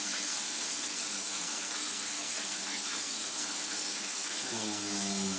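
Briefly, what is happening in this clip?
Shower water running steadily into a bathtub, an even hiss.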